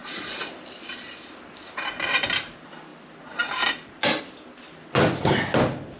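Greasy metal steering-box parts, a shaft and roller bearing, clinking and rattling as they are handled, then four sharp metal knocks in the second half.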